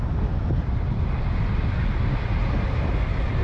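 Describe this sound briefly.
Steady city traffic and road noise heard while cycling along a street.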